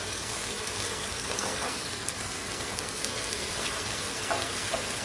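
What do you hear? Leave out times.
Glazed pork chops sizzling in a hot pan, a steady frying hiss, with a few faint clinks of a basting spoon against the pan.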